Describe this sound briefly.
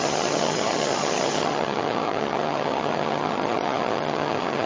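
E5 series Shinkansen train at the platform as it comes to a stop, with a steady rushing noise and no wheel squeal.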